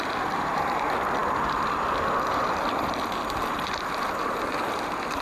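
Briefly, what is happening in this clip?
Hybrid bicycle rolling along a gravel path: a steady crunching rush from the tyres on loose stones, with small scattered clicks and rattles.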